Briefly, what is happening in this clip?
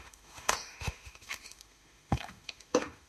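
Sticky slime being kneaded and squeezed by hand in a plastic bowl while it is being activated.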